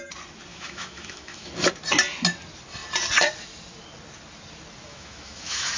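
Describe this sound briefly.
Stainless-steel tiffin box and plate clinking and ringing as the box is handled on the plate and its lid worked open.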